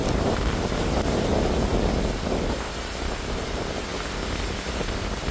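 Hurricane storm surge rushing through a flooded street, with strong wind on the microphone: a steady rush of noise that eases slightly about halfway through.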